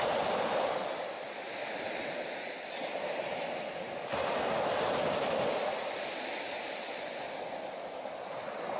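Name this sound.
ocean waves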